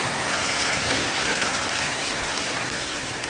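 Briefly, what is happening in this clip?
Audience applauding in a concert hall after the band's final chord, at its fullest early on and slowly fading.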